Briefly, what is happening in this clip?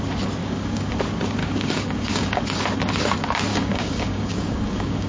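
Linen hand-sewing thread being handled and rubbed against a lump of wax: scattered light rustles and scrapes with occasional sharp clicks, over a steady low hum.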